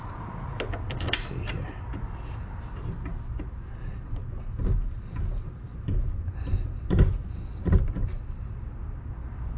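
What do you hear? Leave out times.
Scattered metallic clicks and knocks of a breaker bar and transmission mount hardware shifting as the transmission is pried into line with its new mount, over a low steady hum.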